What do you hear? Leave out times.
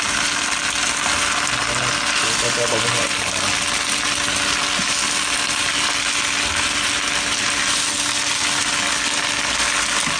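Carrot strips and bok choy being stir-fried in oil and butter: a steady, crisp sizzle as a wooden spatula stirs and tosses the vegetables in the pan.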